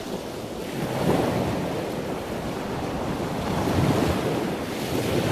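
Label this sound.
surf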